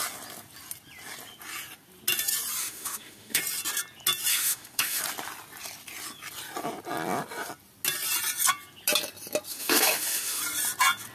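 A metal spatula stirring and scraping around a metal kadai of bubbling fish curry, in irregular strokes with clinks against the pan.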